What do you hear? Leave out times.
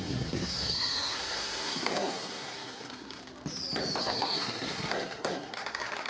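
Fireworks display finale: a dense run of bangs and crackling.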